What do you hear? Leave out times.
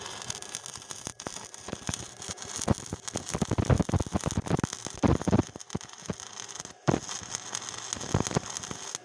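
Stick (MMA) welding arc from a cheap Wert Mini 200 inverter welder burning a 3.2 mm Nittetsu electrode on rusty steel.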